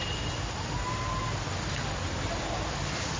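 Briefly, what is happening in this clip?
Outdoor background with a steady low rumble like distant vehicle traffic.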